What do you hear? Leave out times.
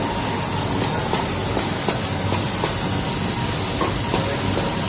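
Automatic 0603 inductor testing and tape-packaging machine running: a steady mechanical hum with frequent small clicks from its moving parts.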